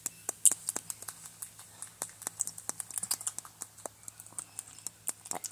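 Java macaque grooming a person's hair up close: a fast, irregular run of small clicks and crackles as it parts and picks through the strands.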